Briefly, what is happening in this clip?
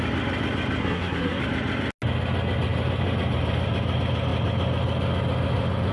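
PT-91M main battle tank's V-12 diesel engine idling steadily with a deep, even rumble.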